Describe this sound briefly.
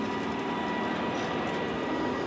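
SNCF CC 6500 electric locomotive CC 6558 hauling Corail coaches, growing louder as it approaches and passes with a steady electric whine. The rumble of the coaches' wheels on the rails follows.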